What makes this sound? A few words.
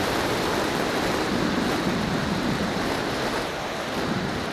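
wind noise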